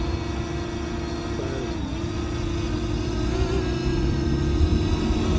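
Parrot Anafi quadcopter's propellers buzzing in a steady pitched hum as it flies. The pitch dips briefly about one and a half seconds in, then comes back up.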